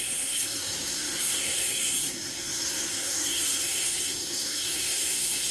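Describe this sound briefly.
Electric angle grinder cutting metal.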